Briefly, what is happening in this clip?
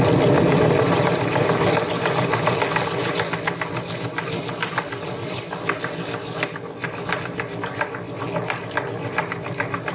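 Electric meat grinder running with a steady motor hum while it crushes crunchy cookies, with a dense crackling as the crumbs are forced through the cutting plate.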